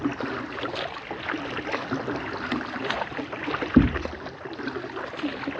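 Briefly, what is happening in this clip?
Kayak paddle strokes dipping and splashing in slow river water, swelling and fading with each stroke.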